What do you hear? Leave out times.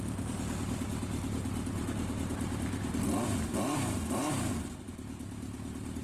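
Honda CB750F Integra's air-cooled inline-four engine idling.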